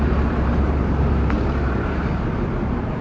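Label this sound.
engine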